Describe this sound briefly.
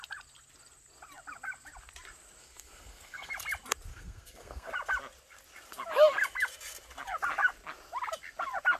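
White domestic turkeys calling.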